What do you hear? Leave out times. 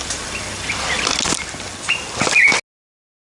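Wild birds chirping outdoors.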